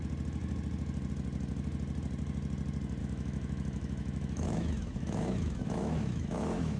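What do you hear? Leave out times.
Suzuki V-Strom DL1000's 996 cc V-twin idling steadily.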